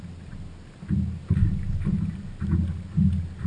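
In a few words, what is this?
paddleboard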